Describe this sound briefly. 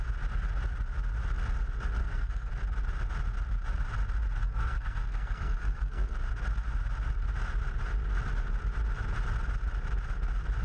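KTM 990 SMT motorcycle cruising at steady speed, heard from a helmet-mounted camera: a heavy, steady wind rumble on the microphone, with the engine note rising and falling faintly underneath.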